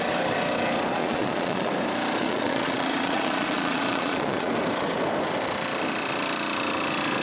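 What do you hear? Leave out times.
Several small engines running steadily at once, overlapping into a continuous loud din, with voices underneath.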